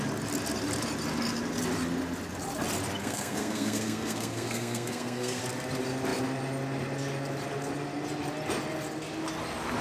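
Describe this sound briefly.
Perley A. Thomas 900-series streetcar running along the street over city traffic noise. Its electric motors make a steady hum whose tones step up in pitch as it moves.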